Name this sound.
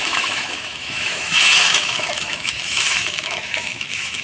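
cooking curry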